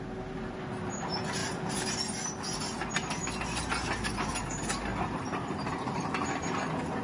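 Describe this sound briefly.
Small crawler bulldozer's diesel engine running steadily under load, with its tracks clanking and rocks knocking and scraping as the blade pushes a pile of broken stone and soil.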